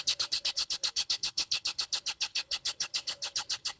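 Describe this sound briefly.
Common myna (jalak nias) giving its rapid rattling 'ngekek' call: a few rough notes.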